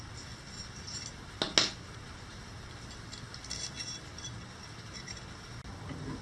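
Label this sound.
drill bits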